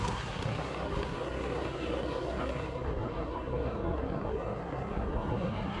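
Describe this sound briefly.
Gas-engine pressure washer running steadily while its wand sprays water into a plastic wheelie bin.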